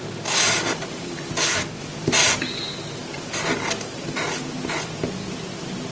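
A drawing tool scratching on paper in about seven separate short, irregular strokes, with one light tap partway through, as clouds and rainbows are drawn.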